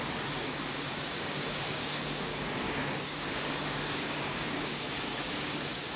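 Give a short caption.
Steady factory machinery noise: a constant low hum under a broad hiss.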